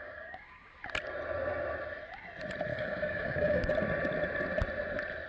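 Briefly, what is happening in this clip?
Swimming-pool water heard through a camera held underwater: a splash as it goes under.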